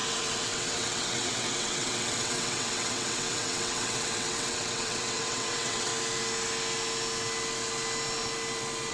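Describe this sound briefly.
Steady whir of the small electric motor and plastic gearing turning a Lego model steam engine's crank, flywheel and valve gear, with a constant high hum over a hiss.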